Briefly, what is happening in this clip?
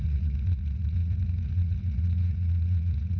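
Vehicle engine running while driving along a street.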